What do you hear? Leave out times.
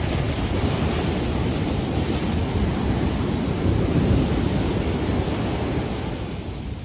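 Heavy shore break from large hurricane swell: waves crashing and whitewater surf rushing up the beach, with wind buffeting the microphone.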